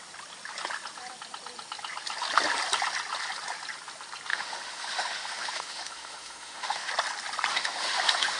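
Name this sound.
water splashing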